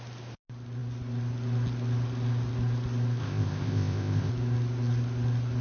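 The motor of a 42-inch Nadair spinner ceiling fan running on medium speed, giving a steady electrical hum: the extra noise that comes with this speed setting. The hum cuts out for a moment under half a second in, then comes back louder.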